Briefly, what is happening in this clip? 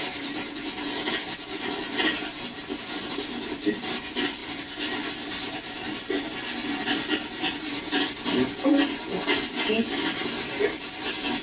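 Handling noise: fabric rustling and rubbing close to the microphone, with faint, irregular small scrapes and ticks.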